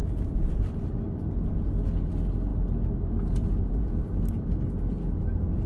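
Cabin noise inside a Boeing 737-300 taxiing after landing: its CFM56 engines at taxi idle give a steady low rumble, with a few faint light ticks from the cabin.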